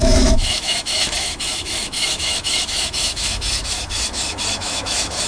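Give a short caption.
Sharpening stone on a TSPROF guided-rod sharpener stroking back and forth along a Cold Steel kukri machete's edge with a rasping sound.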